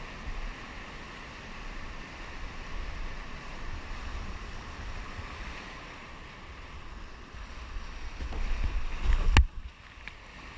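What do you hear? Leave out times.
Rushing whitewater churning around a kayak running a boulder rapid, a steady hiss of moving water.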